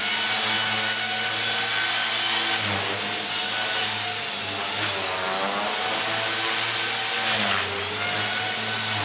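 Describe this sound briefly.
Align T-REX 450 electric RC helicopter with a Scorpion brushless motor flying 3D manoeuvres: a steady motor-and-gear whine over the rotor blade noise. Its pitch rises and falls as the blades load and unload.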